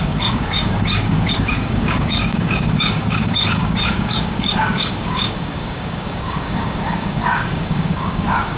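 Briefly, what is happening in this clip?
Low, steady rumble of a distant Delta IV rocket launch under a steady high cicada drone. Dogs and birds call over it.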